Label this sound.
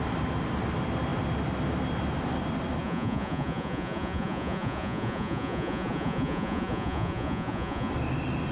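ship machinery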